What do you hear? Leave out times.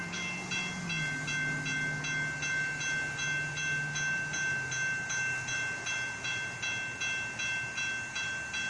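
Railroad crossing warning bell ringing steadily in rapid, evenly repeated strokes: the crossing is activated for an approaching light-rail train.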